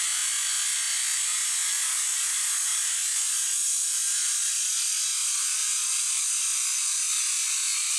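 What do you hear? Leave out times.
High-pressure washer jet spraying onto a raw whole chicken and the concrete under it: a steady, high-pitched hiss of water spray.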